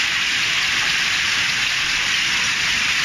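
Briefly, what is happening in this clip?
Hail and heavy rain pelting a street and pavement, a steady dense hiss that does not let up.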